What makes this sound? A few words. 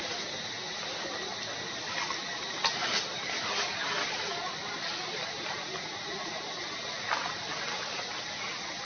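ambience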